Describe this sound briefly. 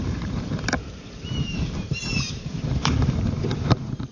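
Low steady rumble of wind on the microphone.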